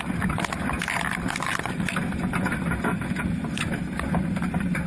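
Underwater sound from a GoPro inside a crab trap: Dungeness crabs clicking and scraping against the camera housing and wire cage, the clicks thick for about the first two seconds and then scattered, over a steady low drone.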